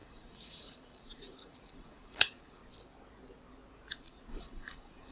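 Scattered sharp clicks of a computer keyboard and mouse being worked, with a brief rustling noise about half a second in.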